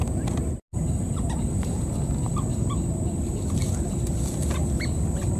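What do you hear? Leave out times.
Steady outdoor background rumble with many faint, short, high chirping calls scattered through it, and a steady thin high tone underneath.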